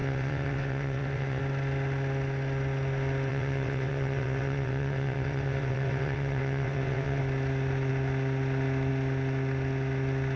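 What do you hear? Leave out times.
Motor and propeller of a radio-controlled Sport Cub model airplane in flight, heard from a camera on board: a loud, steady drone whose pitch holds nearly constant at cruise throttle.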